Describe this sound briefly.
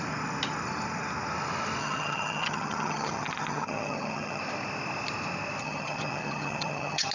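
Campfire burning under a cast iron sandwich maker.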